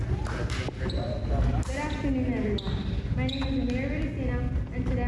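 A child's voice speaking into a podium microphone in a large hall, over a heavy, boomy low rumble.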